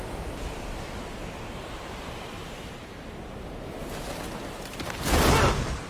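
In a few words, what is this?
rushing noise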